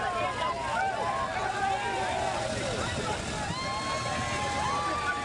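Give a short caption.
A crowd of people talking and calling out at once, with a low steady vehicle engine hum underneath.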